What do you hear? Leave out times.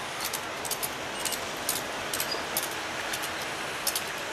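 Steady background hiss with scattered light clicks at irregular intervals.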